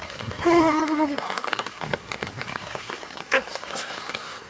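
Light rain pattering, a steady spread of small taps. About half a second in, a short wavering vocal sound falls slightly in pitch.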